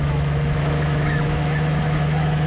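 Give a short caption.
Old tractor's engine running at a steady speed as it drives along a road, heard from on board: a constant low drone with a road-and-wind rush.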